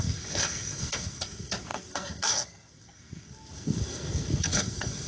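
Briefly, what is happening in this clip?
Metal spatula scraping and clacking against a steel wok as meat fries in it with a steady sizzle; repeated sharp scrapes.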